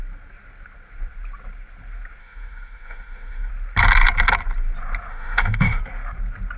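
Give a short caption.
Water rushing along the hull of a J24 sailboat under way, with wind buffeting the microphone: a steady low rumble with hissing swells.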